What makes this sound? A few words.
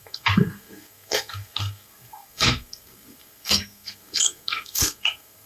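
hammer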